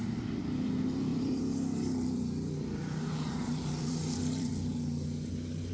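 V8 stock cars' engines running hard on the track during a race, a steady, loud engine drone that shifts slightly in pitch as the cars go round.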